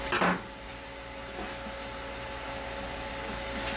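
Handling noise on a workbench: two or three sharp clicks in the first half second, then quiet room tone with a faint steady hum.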